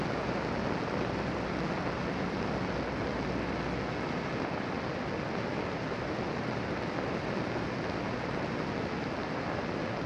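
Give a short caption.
Steady wind and road rush on the microphone of a motorcycle riding at speed, with a faint hum from the BMW F800GS's parallel-twin engine underneath.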